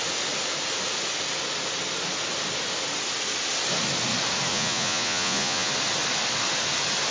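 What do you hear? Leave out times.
High-pressure washer jet spraying water onto a car body to rinse off insect-remover chemicals.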